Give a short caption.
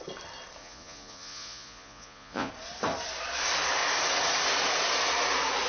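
Spiced oil tempering sizzling softly in an aluminium pressure cooker, with a few light clinks of a metal spoon.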